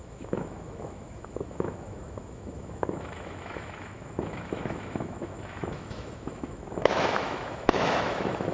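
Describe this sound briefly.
Fireworks and firecrackers going off: a steady scatter of small pops and crackles.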